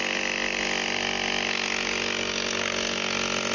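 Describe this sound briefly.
12-volt mini air compressor running with a steady motor buzz.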